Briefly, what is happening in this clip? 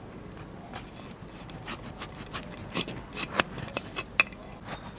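A knife cutting through the crisp baked lattice crust of an apple pie.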